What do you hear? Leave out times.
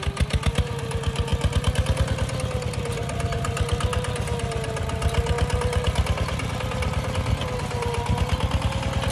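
The single-cylinder diesel engine of a Kubota two-wheel walking tractor chugging steadily under load as it pulls a plow through dry soil. It runs with a rapid, even firing beat, and a wavering tone rises and falls above it.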